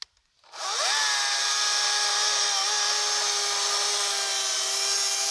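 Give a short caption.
A single click.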